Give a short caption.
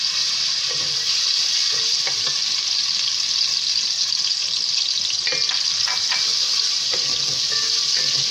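Sliced onions frying in hot oil in a metal pot.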